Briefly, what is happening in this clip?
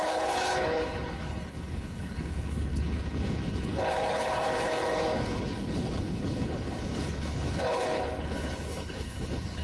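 BNSF freight locomotive's multi-chime air horn sounding the grade-crossing signal: two long blasts, a short one.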